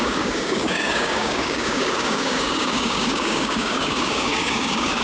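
Flowing stream water rushing steadily, with a brief high-pitched sound about half a second in.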